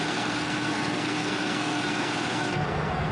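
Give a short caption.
A diesel engine idles steadily.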